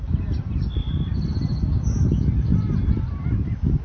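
Wind buffeting the microphone as a rough low rumble, with several birds chirping and whistling over it in short calls.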